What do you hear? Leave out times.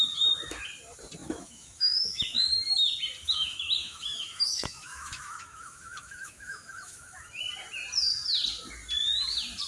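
Wild birds singing.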